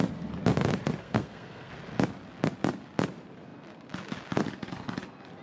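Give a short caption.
Fireworks finale.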